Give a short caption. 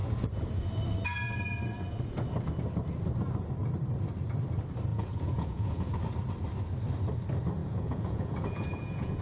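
GVB trams running through tight curves in the street track.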